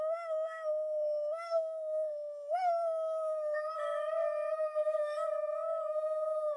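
A child's voice howling like a dog in one long held note, nearly level in pitch with small wobbles, stopping abruptly.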